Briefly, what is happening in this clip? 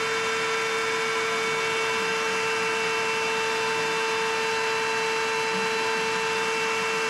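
Shop vacuum running steadily with a constant whine, its hose sucking engine coolant out of a snowmobile's loosened bottom front cooler hose.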